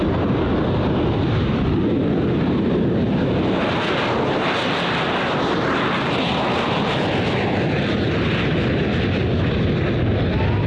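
AV-8B Harrier II's Rolls-Royce Pegasus vectored-thrust turbofan at full power on takeoff. It is a loud, continuous jet roar that swells to its loudest about four to seven seconds in as the jet lifts off and passes, then eases as it climbs away.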